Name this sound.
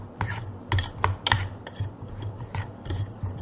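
spoon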